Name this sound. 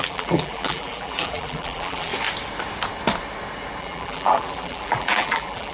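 plastic bag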